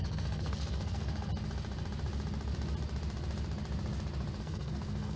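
Powermatic Model 87 20-inch vertical band saw, just started, running steadily under its 2 hp three-phase motor with a fast, even rattle.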